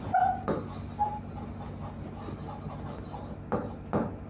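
Marker pen writing on a whiteboard: a few short scratchy strokes near the start, including a brief squeak, then a lull, then a few more strokes near the end.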